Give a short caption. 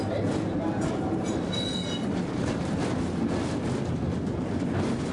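Old wooden streetcar running along its track, heard from inside the car: a steady rumble with wheels clicking over the rail joints.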